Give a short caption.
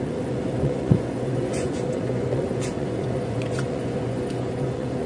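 A spoon stirring thick corn soup in a stainless steel pot, knocking lightly against the pot a few times.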